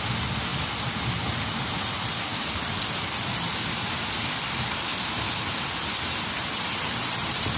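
Heavy summer rain falling steadily, a dense even hiss with scattered sharper drop ticks.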